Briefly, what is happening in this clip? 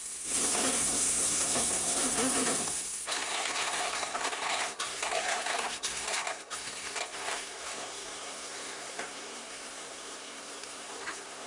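Vegetable pieces sizzling in a hot steel pan.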